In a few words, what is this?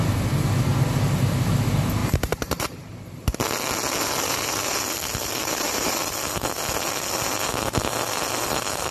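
MIG welder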